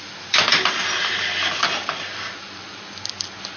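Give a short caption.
Beetroot sizzling in oil in a frying pan as the pan is moved off the gas burner.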